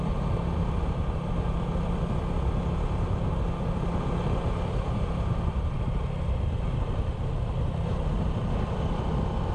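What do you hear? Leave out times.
A 97cc motorcycle running at a steady cruising speed on the road, its engine note and a low rumble holding even throughout.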